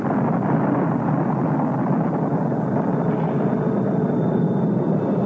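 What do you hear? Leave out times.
Sustained roar of a nuclear test explosion on an archival Soviet film soundtrack: a loud, dense, low noise that cuts in abruptly and holds steady.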